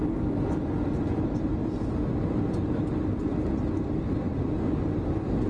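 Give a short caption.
Steady cabin roar of an Airbus A320 on final approach, engines and airflow heard from a window seat over the wing, with a faint steady hum running through it.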